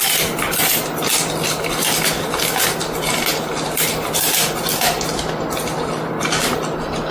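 Jindo-mix dog crunching a chicken-foot treat: a rapid series of sharp cracking crunches as the bones and skin break between his teeth, which stop about five seconds in.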